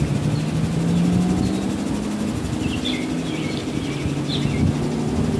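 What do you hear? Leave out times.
Outdoor evening ambience: a low, steady drone of distant machinery or traffic.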